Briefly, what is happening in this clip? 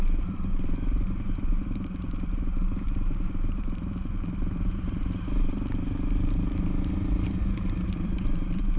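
Motorcycle engine running steadily while riding a rough dirt road, with tyres crunching over gravel and many small rattles and clicks.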